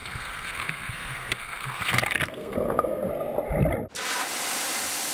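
Pool water splashing and sloshing around a camera held at the water's surface, with a few swelling washes. Just after four seconds it cuts off abruptly and gives way to a steady, even rushing noise.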